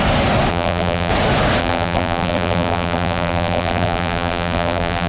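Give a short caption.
Jet engines of F/A-18-family fighters running loud and steady.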